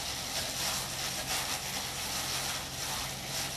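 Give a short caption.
Plastic-gloved hand mixing cooked rice and shrimp paste in a bowl, soft and irregular, over a steady low hum and hiss.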